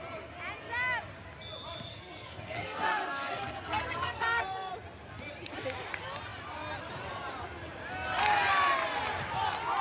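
Youth basketball game in play in a gym: players and spectators shouting, with the ball bouncing on the hardwood court. The voices are loudest near the end.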